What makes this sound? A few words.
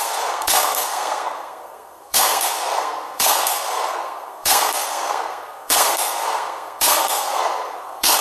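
pistol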